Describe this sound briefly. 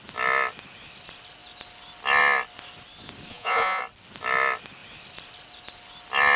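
Wildebeest (gnu) calling.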